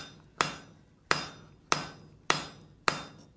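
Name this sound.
hammer on anvil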